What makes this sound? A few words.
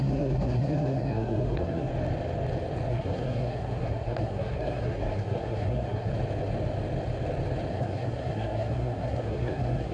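airboat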